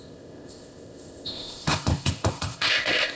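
Metal fork clinking and rattling against a plastic measuring cup: a quick run of sharp clicks about one and a half seconds in, after a quiet start.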